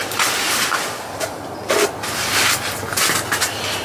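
Handling noise from the angler jigging an ice fishing rod: scattered rustles and scuffs, a few of them sharp, at irregular intervals.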